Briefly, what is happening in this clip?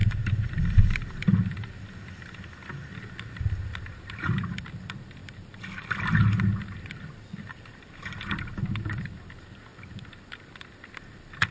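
Water lapping and sloshing against a stand-up paddleboard, heard from the board's nose.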